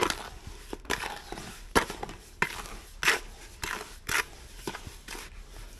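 Premixed brickies mortar being stirred and scraped in a plastic bucket with a trowel: a string of irregular, gritty scrapes, one about every half second to second.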